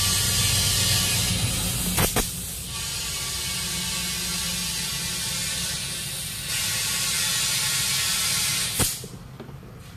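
Compressed air hissing steadily through a tyre inflator chuck as it fills an inner tube, with two sharp clicks about two and a half seconds in. Near the end the hiss stops with a click.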